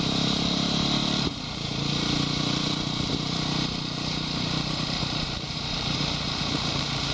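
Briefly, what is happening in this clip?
Honda CRF250X's single-cylinder four-stroke engine running steadily while riding, picked up by a camera mounted on the bike.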